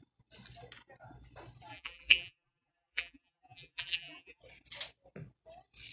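Scattered clicks and light rustles of plastic lotion tubes and bottles being handled, with a couple of sharper clicks midway and a short hiss near the end.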